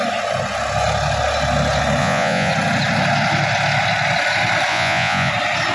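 Sonalika DI 50 tractor engine running steadily under load as the tractor works through a flooded paddy field, a low continuous drone heard at a distance.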